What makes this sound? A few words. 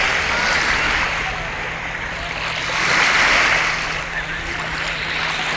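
waves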